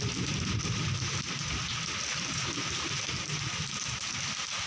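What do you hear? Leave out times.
Steady rain falling.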